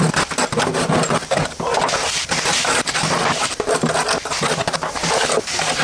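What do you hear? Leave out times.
A hand scraper scratching old carpet glue and residue off a Ferrari 308 GTS's floor pan, in quick, irregular strokes.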